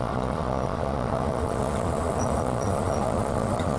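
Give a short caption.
CrossCountry HST moving slowly along the platform, its Class 43 diesel power car running with a steady low drone over the rumble of the coaches.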